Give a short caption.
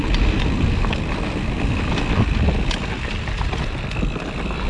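Wind rushing over a GoPro's microphone, with the rumble and rattle of a mountain bike descending rough dirt singletrack. Scattered clicks and knocks run through it.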